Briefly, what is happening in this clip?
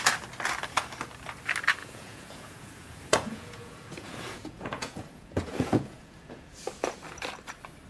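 Irregular crunching and small clicks of a cat chewing dry food from a bowl.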